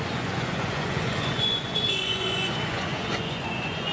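Steady street traffic noise of passing vehicles. Thin high-pitched tones come in about one and a half seconds in and again near the end.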